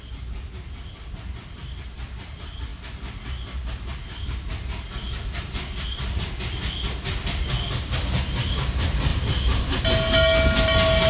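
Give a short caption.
Norfolk & Western 611 steam locomotive approaching and passing, growing steadily louder.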